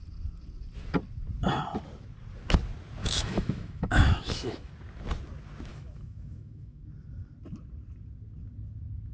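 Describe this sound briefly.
Handling noise on a body-worn camera: scattered clicks and knocks from the fishing rod and gear.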